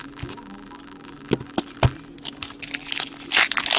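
Foil wrapper of a Panini Titanium hockey card pack being torn open by hand, crinkling loudest near the end, after a couple of sharp clicks.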